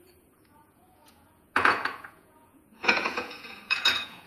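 Three short clatters of a steel spoon against glass bowls and a glass plate, each clink with a brief ring: one a little under two seconds in, then two close together around three and four seconds in.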